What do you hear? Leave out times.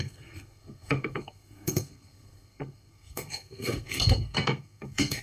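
Knife and fork cutting into a microwaved steak and kidney pie on a ceramic plate.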